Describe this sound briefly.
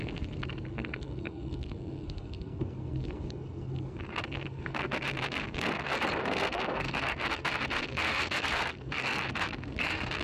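Heavy wind buffeting on the microphone of a camera riding on a bicycle descending a mountain road at speed, with frequent knocks and clicks from the ride.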